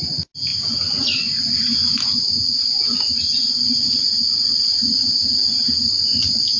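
Insects droning at one steady, high pitch, with a low rough rumble underneath.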